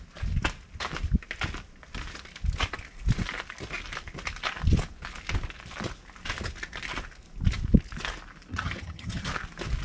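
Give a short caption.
Footsteps of people walking at a steady pace over packed snow and ice on a footbridge, with a few louder low thumps scattered through.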